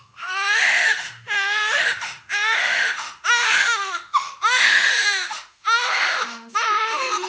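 Newborn baby crying: a run of about seven short, high-pitched wails, roughly one a second, with quick breaths between them.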